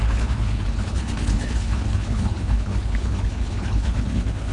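Performance powerboat engines idling, a steady deep rumble.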